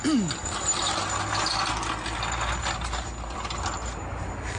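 Daytona steel hydraulic floor jack being worked under a car: metallic rattling and clicking of its mechanism.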